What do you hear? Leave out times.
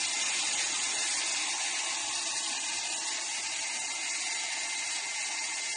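Small handheld hair dryer running steadily, its fan motor and airflow giving a loud, even whoosh with a thin steady whine.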